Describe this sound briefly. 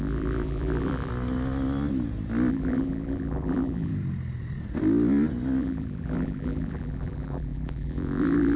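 KTM dirt bike engine revving hard as it is ridden around a motocross track.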